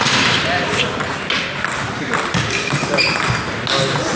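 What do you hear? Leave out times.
Table tennis balls clicking off bats and tables from several matches in a sports hall, in an irregular patter of short, sharp pings, with players' voices in the background.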